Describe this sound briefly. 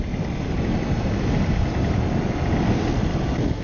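Heavy wind rushing over a helmet-mounted microphone at speed, mixed with the engines of two small 50 cc motorcycles, a Honda CB 50 J and a Garelli Bonanza, running flat out side by side.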